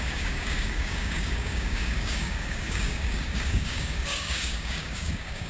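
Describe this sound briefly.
Container wagons of a freight train rolling past on the track: a steady, loud rumble with repeated wheel clacks.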